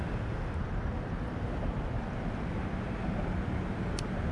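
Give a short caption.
Steady low rumble of traffic on the highway bridge.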